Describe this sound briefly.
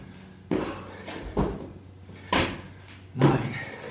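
A person doing burpees on rubber gym flooring.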